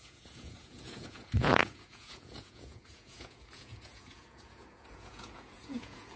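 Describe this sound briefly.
Hands folding a large ebieba wrapping leaf, the leaf faintly rustling and crinkling.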